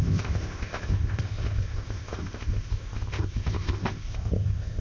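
Wind rushing over the camera microphone on a mountain bike riding down a rough forest singletrack, with the bike's chain and frame clattering and clicking over roots and stones.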